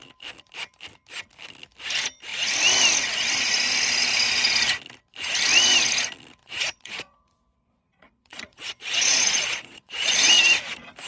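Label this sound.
cordless drill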